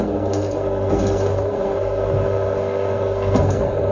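Small cardboard drink cartons being set onto a mini fridge's wire shelf: a few light taps and rustles over a steady hum.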